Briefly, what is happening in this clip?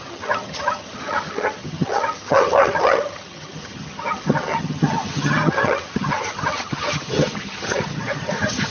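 Several golden doodle puppies yipping and whining in many short, high calls, with brief lulls.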